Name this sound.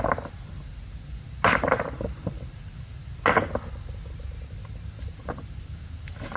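knocks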